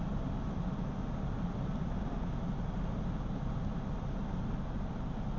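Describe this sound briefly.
Helicopter turbine engine and rotor heard from inside the cockpit: a loud, steady noise, heaviest in the low rumble, unchanging throughout.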